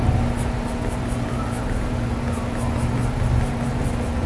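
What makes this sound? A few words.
pencil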